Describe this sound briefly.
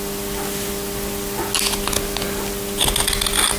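Hand deburring tool's hooked swivel blade scraping the sharp edges of a steel plate: faint short scraping strokes that come in several groups, over a steady low hum.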